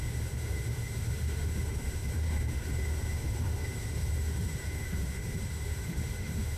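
Passenger train running along the track, heard from inside the carriage as a steady low rumble.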